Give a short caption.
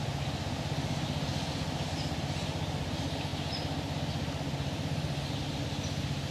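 A steady low hum.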